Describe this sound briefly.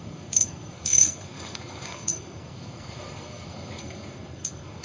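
Ice fishing reel clicking in short metallic bursts while a hooked channel catfish is played on it: about ten quick bursts at irregular intervals.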